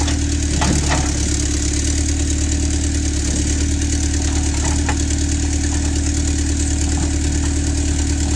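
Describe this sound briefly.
Massey Ferguson backhoe loader's diesel engine running steadily while the backhoe bucket works a pile of rocks. Scattered sharp knocks and scrapes stand out.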